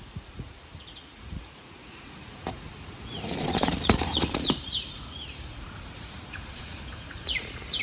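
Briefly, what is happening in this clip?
Garden birds chirping.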